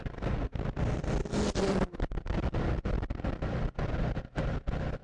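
Motorcycle engine running at road speed with wind buffeting the microphone, the sound choppy and broken up in gusts.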